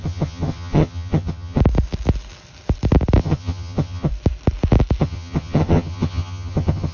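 Stick-welding arc from a cellulosic pipeline electrode burning on steel pipe: a steady, irregular crackling with sharp pops several times a second.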